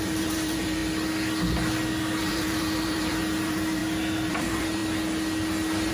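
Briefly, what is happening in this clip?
Vacuum cleaner running steadily with a constant hum, sucking sawdust off a freshly sawn bass drum shell; a few faint knocks along the way.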